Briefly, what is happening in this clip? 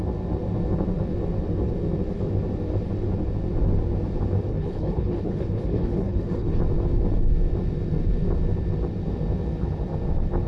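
Distant rumble of Starship SN9's Raptor rocket engines, two of its three firing, during ascent.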